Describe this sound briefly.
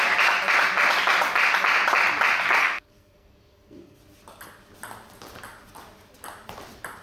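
Table tennis ball clicking off the rackets and the table during a rally.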